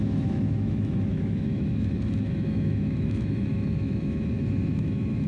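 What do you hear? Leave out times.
Jet airliner engines heard from inside the cabin: a steady rumble during taxi.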